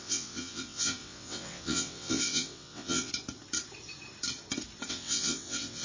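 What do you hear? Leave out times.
Popcorn kernels popping in a lidded cast-iron cauldron with oil and caramelized sugar: many irregular sharp pops and ticks against the lid over a steady sizzle.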